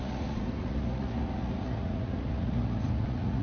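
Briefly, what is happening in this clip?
A steady low mechanical hum with a faint higher whine above it, unchanging throughout.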